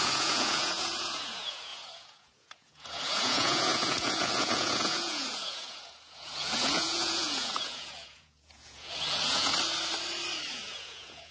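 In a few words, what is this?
chainsaw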